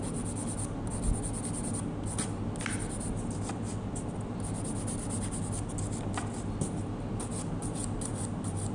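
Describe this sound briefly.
Hand nail file rasping across fingernails in runs of quick back-and-forth strokes with short pauses, shaping polygel nails.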